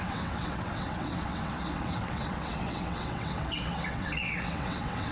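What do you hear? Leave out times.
A steady, high-pitched chorus of insects.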